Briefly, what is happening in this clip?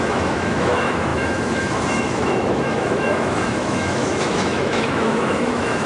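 Double-stack intermodal container well cars rolling past at steady speed: a continuous loud rumble of steel wheels on rail with clickety-clack over the joints. A thin steady high tone rides over it.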